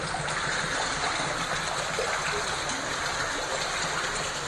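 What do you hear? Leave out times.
Small garden pond waterfall: water spilling over a stone ledge into the pool below, a steady trickling splash.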